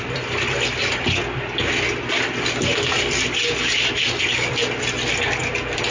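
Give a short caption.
Wet handling noise as a raw whole chicken is rubbed with coarse salt and turned in a stainless steel sink.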